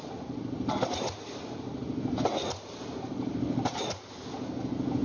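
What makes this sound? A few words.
pile driver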